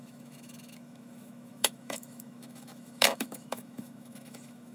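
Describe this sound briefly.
Graphite pencil sketching on paper, with soft scratching strokes over a steady low hum.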